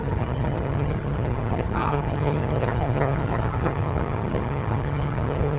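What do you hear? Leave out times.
Outdoor crowd ambience: faint voices of people chatting and calling out.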